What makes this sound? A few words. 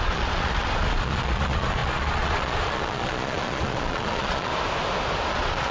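wind noise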